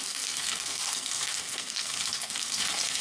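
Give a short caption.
Chicken pieces sizzling in oil in a nonstick frying pan over a gas flame: a steady frying hiss. A few sharp knocks come through it as the pieces are stirred with chopsticks.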